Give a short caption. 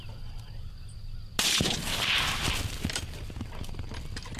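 A quick series of short pitched calls.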